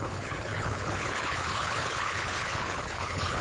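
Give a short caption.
Shallow sea surf washing around a wooden platform, swelling and easing a couple of times, with wind rumbling on the microphone.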